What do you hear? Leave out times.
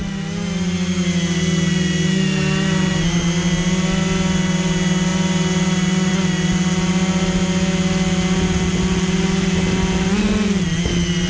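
Multirotor drone's motors and propellers humming steadily, a low hum under several high whines.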